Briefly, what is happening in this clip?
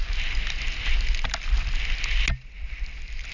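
Wind buffeting an action camera's microphone as a mountain bike descends a muddy trail, with a steady rumble and hiss from the ride. A few sharp knocks from the bike jolting over the trail.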